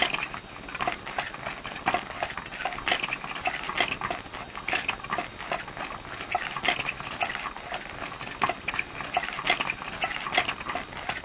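Battery-powered Cat's Meow cat toy running: its motor drives a wand around under the nylon cover, giving an irregular clicking and rustling, a few ticks a second.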